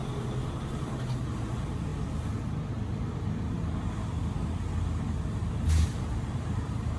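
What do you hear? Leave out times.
Freightliner Cascadia semi-truck's diesel engine running steadily with road noise, heard from inside the cab while driving.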